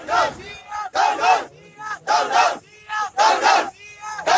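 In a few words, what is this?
crowd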